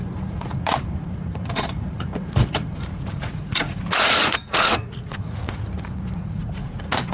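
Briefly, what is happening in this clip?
Metal tools and car parts clinking and knocking in scattered sharp clicks.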